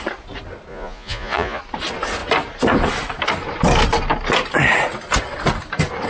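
Irregular wooden knocks and clatter from footsteps and handling at a wooden shed door, with one heavy thump about three and a half seconds in.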